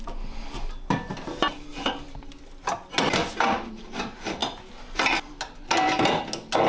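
Metal exhaust header clanking and scraping against the engine and chassis as it is worked into and out of position, with irregular knocks throughout.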